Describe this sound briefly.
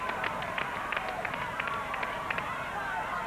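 Game-show prize wheel spinning, its pointer clicking rapidly against the pegs as it passes them, with studio voices calling out over it.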